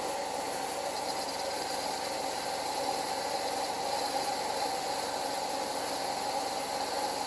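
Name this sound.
lathe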